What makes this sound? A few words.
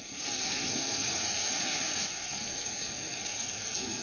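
rain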